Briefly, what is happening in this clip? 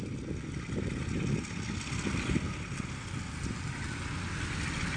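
ALCO RSD-16 diesel locomotive running as it approaches at the head of a train of empty hopper cars, a steady low engine rumble growing slightly with some wind on the microphone.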